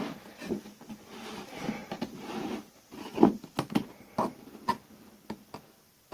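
Handling of a plywood trunnion segment and a steel ruler against an aluminium tabletop: soft rubbing and scraping, then a quick run of sharp clicks and light knocks about halfway through.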